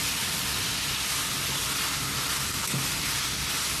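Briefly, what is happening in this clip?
Leftover aviyal (mixed vegetables and coconut) sizzling in coconut oil in a frying pan as it is dry-fried to brown, stirred with a wooden spatula in repeated scraping strokes.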